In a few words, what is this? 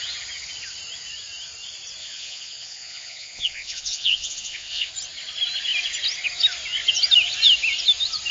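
birds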